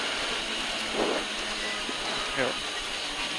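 Onboard sound of a rally Mini's 1440cc KAD 16-valve engine running at speed, a steady drone with road noise under it.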